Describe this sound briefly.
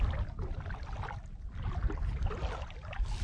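Wind buffeting the microphone as a steady low rumble, over water sloshing and trickling in shallow surf.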